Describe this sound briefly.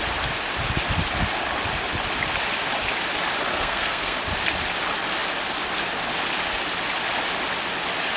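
River water rushing over a shallow rapid where it forms a small standing wave, a steady hiss, with occasional short splashes.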